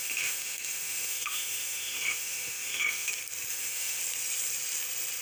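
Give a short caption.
Chopped onions and curry leaves sizzling in hot oil in a small pressure cooker, stirred and scraped with a spatula, with scattered crackles from the oil. The onions are being sautéed until they turn reddish.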